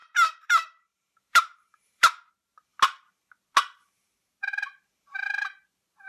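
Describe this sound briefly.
Turkey short box call of Alaskan cedar with a black walnut lid, its lid scraped across the box's sides to make turkey calls. It opens with fast runs of notes, moves to slower, spaced yelps and clucks in ones and twos, and ends with another fast run.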